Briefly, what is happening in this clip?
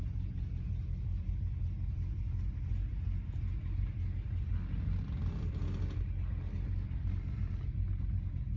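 1957 Chevrolet Bel Air engine idling, a steady low rumble heard from inside the cabin.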